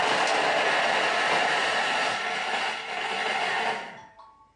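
Thermomix food processor chopping garlic, fresh herbs, carrot, capsicum and red onion, its blades spinning at high speed for about four seconds. It starts abruptly and dies away as the blades stop.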